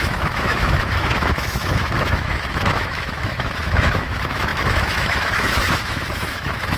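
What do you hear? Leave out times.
A passenger train in motion, the Janta Express: a steady running rumble with wheels and coaches clattering over the rails.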